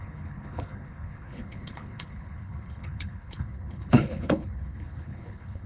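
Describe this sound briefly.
An unopened aluminium soda can set down on a wooden nightstand.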